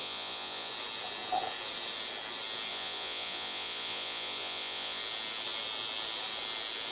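Tattoo machine running, a steady high-pitched electric buzz that holds an even pitch and level without a break.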